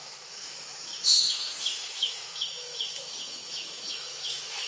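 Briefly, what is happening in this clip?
Outdoor insect and bird chirping in the trees.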